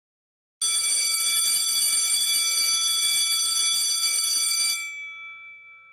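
Electric school bell ringing steadily for about four seconds, then stopping and ringing out as it slowly fades.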